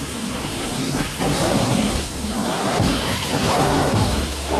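Carpet-cleaning equipment running: a steady low machine hum under a hiss, with whooshes that swell and fade every second or so.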